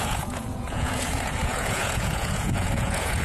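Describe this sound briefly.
Gritty crunching of a plastic toy dump truck's wheels rolling over dry, crumbly dirt.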